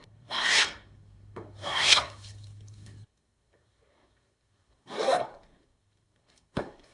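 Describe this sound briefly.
Hand bench plane being pushed along a board in repeated strokes.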